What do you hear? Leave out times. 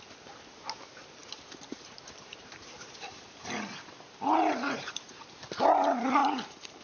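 Two dogs play-fighting.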